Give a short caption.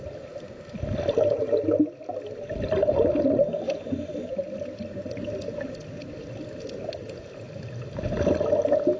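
Snuba diver breathing through a regulator underwater.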